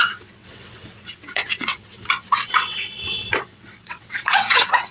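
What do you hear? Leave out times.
Cloth rubbing over a motorcycle helmet's hard glossy plastic shell in bursts of quick, scratchy wiping strokes, buffing off dried cutter-polish residue.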